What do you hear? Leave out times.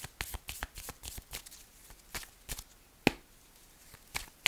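A deck of tarot cards being shuffled by hand: a quick, irregular run of soft card clicks and slaps.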